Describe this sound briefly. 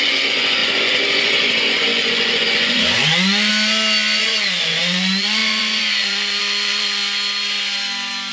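Stihl two-stroke chainsaw at full revs cutting through logs.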